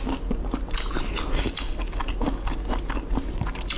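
Close-miked chewing and biting of braised pork intestines: irregular wet, squishy clicks and crunches, several a second.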